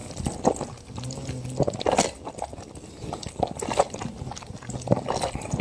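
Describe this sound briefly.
Slurping and chewing of instant noodles: a continuous run of quick, irregular wet slurps and smacks as noodles are sucked up from chopsticks and chewed.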